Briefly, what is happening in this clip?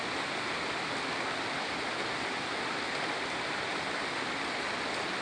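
Heavy rain falling steadily on a lawn and on a street flooded curb-deep, an even hiss throughout.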